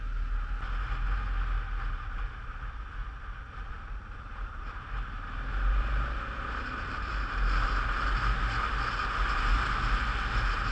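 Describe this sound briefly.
Wind buffeting the microphone of a camera on a moving motorcycle, over the steady drone of the motorcycle's engine and tyres.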